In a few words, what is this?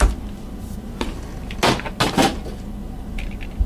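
card packaging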